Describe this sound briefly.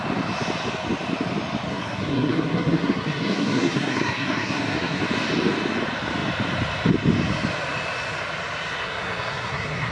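Boeing 737-800's CFM56-7B jet engines running at taxi idle: a steady whine over a low rumble.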